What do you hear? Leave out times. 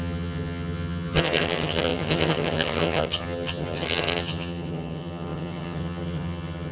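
Sport motorcycle engine running with its pitch falling as it slows.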